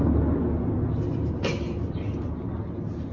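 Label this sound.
vehicle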